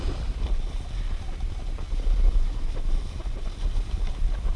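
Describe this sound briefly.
Wind buffeting a GoPro's microphone in a low, gusting rumble as a snowboard slides downhill over packed snow.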